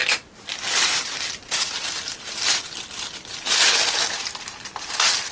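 Clear plastic bag crinkling and tearing as it is pulled open by hand, in irregular spells of rustling with two sharper cracks, about a third of half a second in and again near the end.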